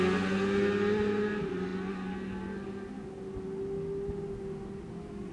Gold Cup 2020 ... 600 evens practice ... Memorial Out ... dpa 4060s to Zoom H5 clipped to bag ...
11 September, 10:29